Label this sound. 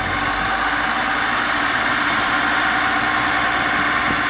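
diesel railcar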